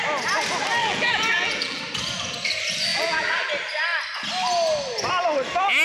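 Basketball game on a hardwood gym court: sneakers squeaking in many short rising-and-falling chirps, with a ball bouncing and players' voices calling out.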